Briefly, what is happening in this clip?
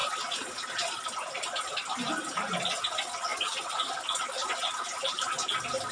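Water trickling steadily with scattered drips, under a faint steady high tone.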